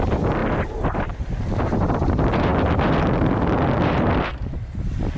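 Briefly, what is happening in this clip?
Loud wind buffeting a helmet camera's microphone as a mountain bike descends a dirt and gravel trail at speed, with the rush of riding noise rising and falling and dipping briefly a few times.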